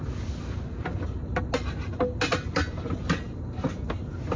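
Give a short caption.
Dishes being cleaned by hand.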